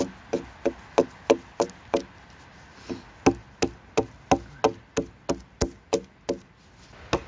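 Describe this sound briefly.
Hatchet chopping notches into a wooden pole.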